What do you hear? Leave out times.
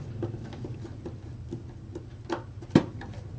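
Scattered clicks and knocks of hand tools, wires and small plastic electrical parts handled on a wooden workbench, including a screwdriver working the terminal screws of a DIN-rail power supply.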